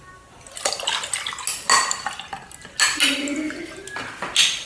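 Dishes and cutlery being handled and set down: a few sharp clinks and knocks about two, three and four and a half seconds in, with quieter handling noise between them.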